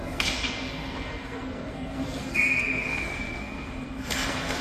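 Ice rink ambience during a stoppage in play: a constant low hum, a sharp knock about half a second in, and one steady high tone held for about a second and a half just past the middle.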